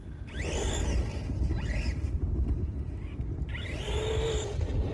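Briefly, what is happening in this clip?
Redcat Kaiju RC monster truck's brushless motor whining as it is revved up and down again and again, in short rising-and-falling bursts, with rumbling tyre and chassis noise as it drifts over wet ground.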